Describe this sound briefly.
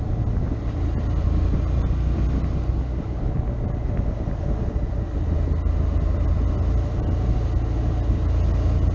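Motorcycle engine running while riding, its pitch slowly rising and falling with speed changes, under heavy wind buffeting on the bike-mounted microphone.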